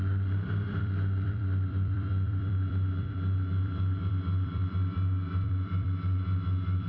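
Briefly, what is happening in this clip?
The four electric motors and propellers of a DJI Phantom quadcopter droning at a steady pitch while it holds a near-hover, heard through the GoPro camera mounted on the drone itself.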